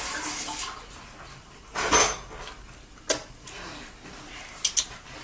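Handling noises at a counter: a short scrape about one and a half seconds in, the loudest sound, then a few sharp clicks and taps, as of a spoon and dishes.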